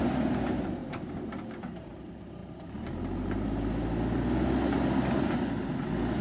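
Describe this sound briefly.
Diesel engine of a JCB 3DX backhoe loader running under load as it pushes soil with its front bucket.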